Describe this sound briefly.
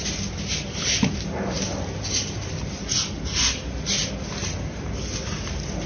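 Artificial leaves, fern sprigs and silk flowers rustling and scraping as hands push and tuck them into a floral arrangement, in short irregular brushes.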